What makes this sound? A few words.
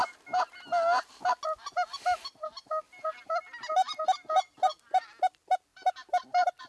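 goose call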